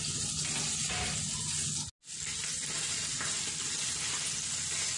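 Hot cooking oil sizzling with a steady frying hiss. The sound cuts out completely for a moment about two seconds in.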